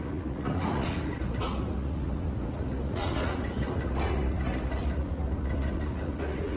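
Steady rumbling background noise of a working kitchen, with a few short clatters from handling about one, one and a half, three and four seconds in.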